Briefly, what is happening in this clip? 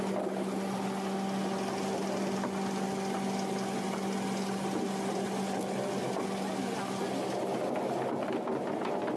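Brush washing and peeling machine running with a steady motor hum and the rush of its rotating brush rollers.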